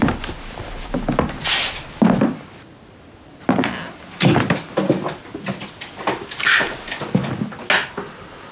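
A cigarette being lit and handled: scattered small clicks, knocks and rustles, with a short, sharp scrape of a strike about two-thirds of the way in, the loudest sound.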